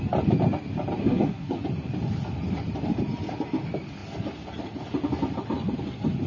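Indian Railways sleeper-class passenger coaches rolling past at speed: a rapid, uneven run of wheel knocks over the rail joints on a steady low rumble.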